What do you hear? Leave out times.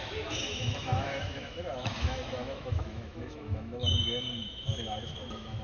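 Badminton rackets hitting shuttlecocks in rallies on several courts, many sharp cracks in quick irregular succession, mixed with court shoes squeaking briefly on the wooden floor and footfalls thudding.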